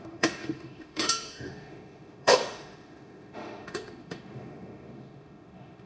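Metal espresso and coffee gear being handled on a wooden table: a few separate sharp clinks and knocks of metal parts being picked up and set down, the loudest a little before halfway through.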